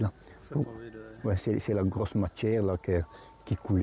Franz Butryn
An old worker testimony on the old furnaces of the Anderlues coke plant. We asked the workers to come back to this devastated factory, and they gave us their remembrances about the hard work in this place.
Recorded with Patrice Nizet, Geoffrey Ferroni, Nicau Elias, Carlo Di Calogero, Gilles Durvaux, Cedric De Keyser.